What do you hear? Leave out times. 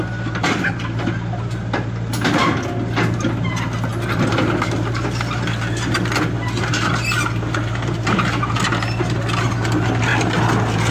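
Hitachi Zaxis 48U mini excavator's engine running steadily as the machine tracks down steel loading ramps off a truck, with repeated metal clanks and knocks from the tracks on the ramps.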